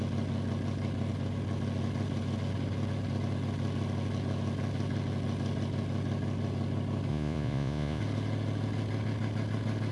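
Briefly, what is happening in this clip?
1971 Pontiac Bonneville's original 455 V8, a two-barrel with single exhaust, running at a steady idle while warming up from a cold start without a choke, heard at the tailpipe.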